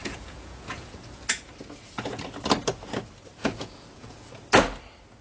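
Plastic interior trim pieces on a 2016 Toyota Camry's rear door panel being pushed and snapped into place by hand: a string of irregular plastic clicks and knocks, the loudest about four and a half seconds in.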